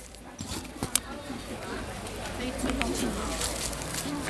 Namen holiday flower market - Packing with the newspaper
Packing with the newspaper in the market. 老闆使用報紙包裝盆栽
Tainan City, Taiwan, 3 May 2014